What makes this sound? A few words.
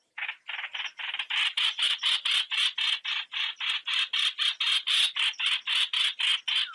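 bulbul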